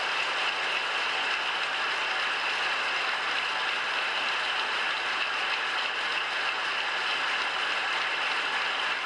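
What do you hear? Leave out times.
Audience applauding.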